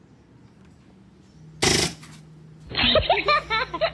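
A toy gun fires a single sharp shot about two seconds in. About a second later a woman bursts into loud laughter that runs on.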